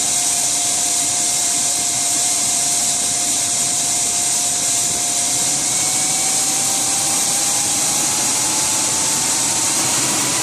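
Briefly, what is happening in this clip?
Gas turbine engine of a Rover Jet 1 recreation, burning kerosene, running with a steady whine over a loud hiss.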